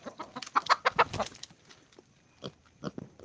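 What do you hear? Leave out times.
Piglets rooting and sniffing close up on stony ground.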